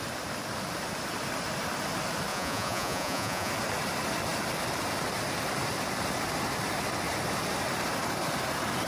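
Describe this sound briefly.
Brown floodwater rushing through a flooded creek in turbulent rapids.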